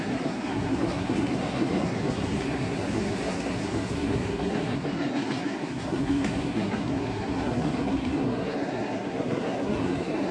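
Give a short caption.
Freight train of autorack cars rolling past at close range: a steady rumble of steel wheels running on the rails.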